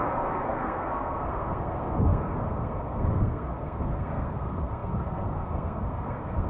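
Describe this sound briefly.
Wind rushing over the microphone of a camera on a moving bicycle, with low buffeting.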